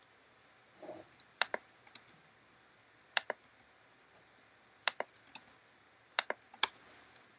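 Computer keyboard keystrokes in a few short clusters of sharp clicks, separated by pauses, as lines of code are edited.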